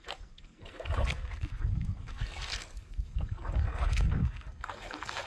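Double-bladed kayak paddle strokes: the blades dip and pull through the water several times, with splashing and dripping.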